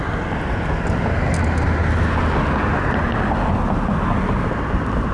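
A vehicle passing on the road over the bridge. Its tyre and engine noise swells between about a half and three and a half seconds in, then fades.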